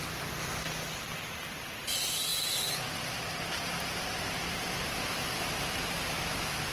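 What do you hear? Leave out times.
Cars and trucks driving slowly through deep floodwater, with engines running under a steady rushing hiss of water and rain.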